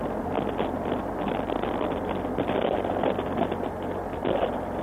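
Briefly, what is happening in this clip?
Triumph Explorer XC's three-cylinder engine running at low speed under a steady low note, while the tyres crunch and knock over rocks on a rough dirt track, with irregular clicks and thumps throughout.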